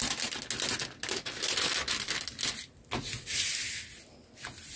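Clear plastic protective film on a diamond-painting canvas crinkling as it is peeled back by hand, a quick run of crackles for about three seconds, then a brief soft rub as the canvas is smoothed flat.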